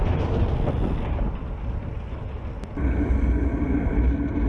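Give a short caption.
Heavy tipper trucks passing close alongside a bicycle: loud, continuous engine and tyre rumble.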